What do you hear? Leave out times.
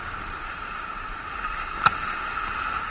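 Whitewater rapids rushing and splashing around a kayak, with a few sharp knocks along the way.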